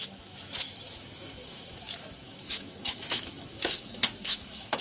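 Irregular sharp scuffs and taps, about one or two a second, of shoes stepping on a gritty concrete surface as a person walks around a vehicle.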